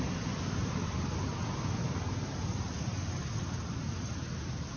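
Steady low rumbling background noise with a hiss over it, unchanging throughout; no distinct animal calls stand out.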